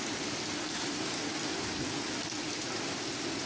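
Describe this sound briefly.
Heavy rain pouring onto puddled, muddy ground, a steady hiss with a few sharper drips and splashes.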